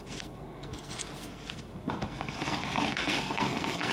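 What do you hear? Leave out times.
Plastic courier mailer bag rustling and crinkling as it is handled, in irregular bursts.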